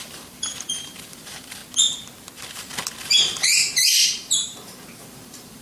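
Baby bird cheeping while being hand-fed from a syringe: a few short, high cheeps, then a louder run of rapid begging calls in the middle.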